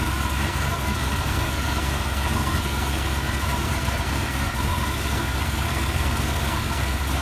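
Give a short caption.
Supercharged LSA 6.2 L V8, newly swapped into a 2014 Chevy SS, idling steadily.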